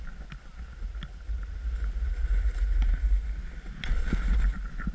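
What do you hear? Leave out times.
Wind buffeting the microphone of a camera carried by a snowboarder riding down a ski run, with the board sliding and scraping over the snow.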